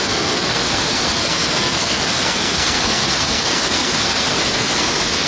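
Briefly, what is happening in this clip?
Wind rustling through dry reeds and autumn leaves.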